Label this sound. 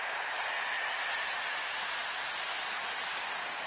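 passenger train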